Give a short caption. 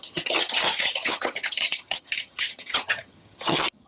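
Clear candy wrappers crinkling as pieces of strawberry-almond nougat are handled and wrapped. A few light clicks come first.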